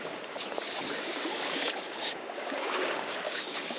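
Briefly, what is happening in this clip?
South Platte River flowing past, a steady rushing of water, with a couple of brief louder hisses.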